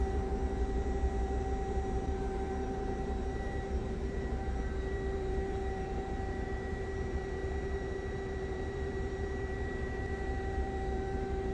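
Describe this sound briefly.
Steady hum of a powered-up CNC lathe standing idle: a few constant whining tones over a low rumble, with no change throughout.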